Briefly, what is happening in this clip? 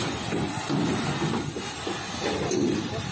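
Irregular metal banging and clanging: hammer blows on the steel body and framing of a bus being broken up for scrap, coming in quick clusters of strikes.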